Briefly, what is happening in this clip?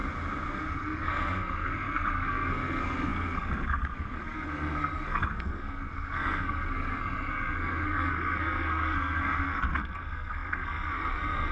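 Peterbilt truck's diesel engine running steadily as it drives, with road noise.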